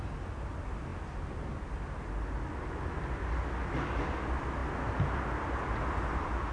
leipzig lindenau, spielplatz am karl-heine-kanal nahe gießerstraße
ein spielplatz am karl-heinekanal an der brücke gießerstraße.
Leipzig, Deutschland, 31 August 2011, 15:30